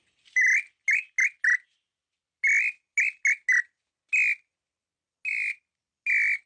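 A hand-made angico preto wooden bird-call whistle, a call for the nambu pé roxo (tataupa tinamou), blown in short clear notes. It plays a longer note and then three quick ones, repeats that group, and ends with four single notes spaced further apart.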